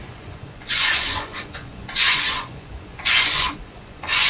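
A thin wooden stick is dragged through a layer of shaving foam in a metal baking tray in four short strokes about a second apart. This is the feathering stroke of foam marbling, drawing food-dye colours across the foam.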